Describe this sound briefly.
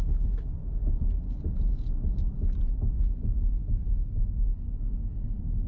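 Steady low road and engine rumble of a car driving, heard from inside the cabin.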